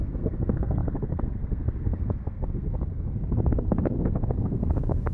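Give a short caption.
Wind buffeting the microphone of a camera on a moving bicycle: a steady rumbling rush.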